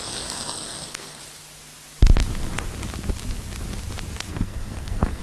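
Background noise of a live stage recording: hiss and a low hum with a few clicks, then one loud thump about one and a half seconds in, followed by hum and scattered small knocks and clicks from the room.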